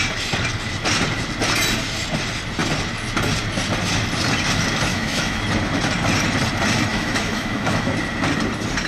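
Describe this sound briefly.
EU07 electric locomotive's wheels clattering over rail joints and points as it rolls past, a run of irregular clacks over a steady rumble with a faint thin whine.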